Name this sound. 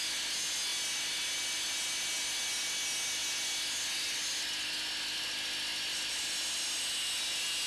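angle grinder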